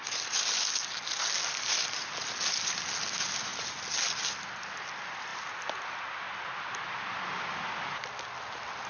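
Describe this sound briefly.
Dry leaf litter and twigs on a forest floor rustling and crackling under footsteps and handling, in irregular bursts separated by quieter stretches.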